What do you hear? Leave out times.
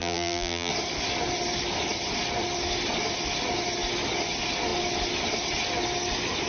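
Kuhn i-BIO+ round baler-wrapper running steadily, driven by a Landini 7-160 tractor with its PTO in 540ECO under light load.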